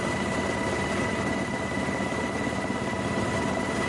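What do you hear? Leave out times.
Steady aircraft engine noise heard from aboard the aircraft, a constant drone with a fixed high whine that holds throughout.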